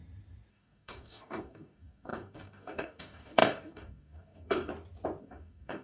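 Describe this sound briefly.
Hand screwdriver working a mounting screw into the back of a TV through a metal bracket plate.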